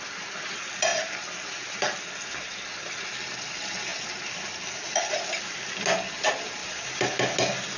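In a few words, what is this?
stirring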